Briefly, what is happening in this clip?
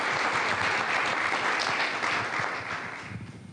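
Audience applauding: many hands clapping that swell early, hold steady.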